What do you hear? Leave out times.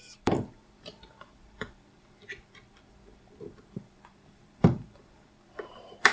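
Irregular small clicks and knocks of a screwdriver and a phone's plastic body being handled as tiny screws are driven into the back housing.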